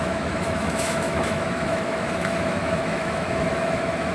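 Steady mechanical hum with a constant mid-pitched tone, with a few faint light ticks about half a second in.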